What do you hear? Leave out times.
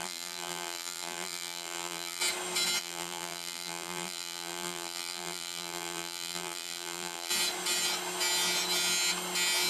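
Taft-Peirce surface grinder's wheel grinding the vise jaws under flood coolant on a cut of about a thousandth and a half.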